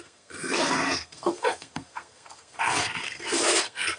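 Stylus pressed and dragged along paper over the edges of chipboard, scoring a crease for folding. Two scraping strokes about a second long each, with a few light taps between them.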